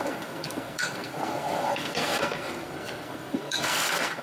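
Chopsticks and spoons clicking and tapping against bowls and the serving pan during a meal: scattered light clinks, with a brief louder noisy burst about three and a half seconds in.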